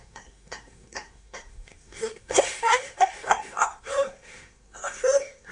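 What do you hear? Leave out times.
Kittens mewing.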